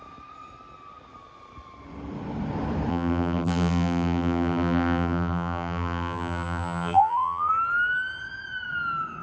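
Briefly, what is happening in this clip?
Fire apparatus sirens.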